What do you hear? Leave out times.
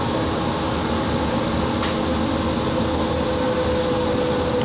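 VL80 electric locomotive running with a freight train, heard inside the cab: a steady rumble and hum from the traction equipment and the wheels on the rails.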